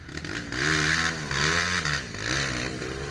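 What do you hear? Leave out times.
Dirt bike engines.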